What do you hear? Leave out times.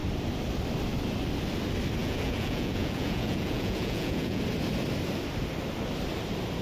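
Sea surf breaking and washing up a sandy beach, the rush of water rising and falling as each wave comes in, with wind rumbling on the microphone.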